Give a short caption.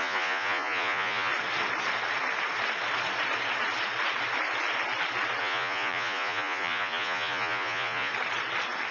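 Large audience applauding, a dense, steady clapping that holds at full strength throughout.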